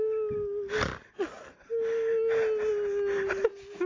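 A young girl crying in two long, level-pitched wails, with a sharp gasping breath between them about a second in; she is hurt from a fall off her pony.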